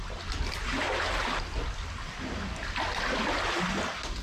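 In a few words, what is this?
waves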